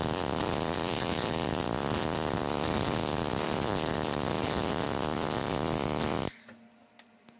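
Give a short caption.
MIG/MAG welding arc in short-circuit (dip) transfer, 0.8 mm wire under argon-CO2 at about 19.5 V and 110 A, making a steady rapid crackle while the weaved capping pass is run up a vertical T-joint.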